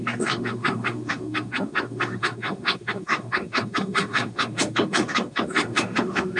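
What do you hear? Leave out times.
Paintbrush dabbing and stroking on a canvas of wet oil paint, painting evergreen trees.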